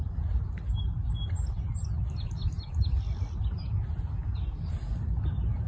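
Wind rumbling on the microphone, with small birds chirping throughout; a quick run of short, high, falling chirps about two to two and a half seconds in.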